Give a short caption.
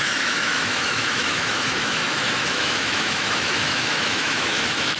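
Plarail toy trains running on blue plastic track: a steady whir of their small battery motors and gears, with the wagons of a long freight train rattling along the track close by.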